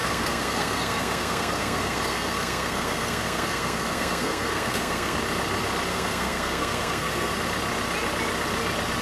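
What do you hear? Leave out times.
Steady hum of vehicle engines running.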